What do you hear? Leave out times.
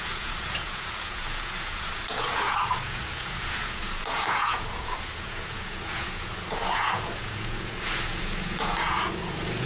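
Soaked basmati rice and vegetables frying in oil in a kadai on high flame, sizzling steadily while a spatula stirs them, this is the stage before water is added.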